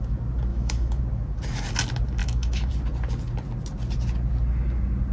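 Baseball trading cards being handled and slid into place, making light scraping and small clicks over a low steady hum.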